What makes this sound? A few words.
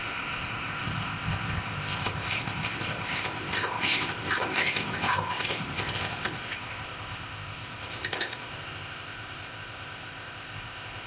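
ladle stirring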